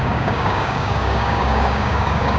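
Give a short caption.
Shantui crawler bulldozer's diesel engine running steadily under load as it pushes a blade-full of earth, with the rattle of its steel tracks.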